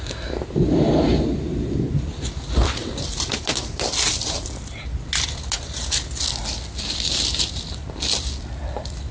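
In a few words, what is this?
campfire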